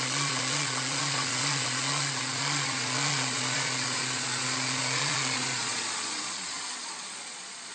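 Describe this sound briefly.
A 1999 Saturn SC2 running under its open hood.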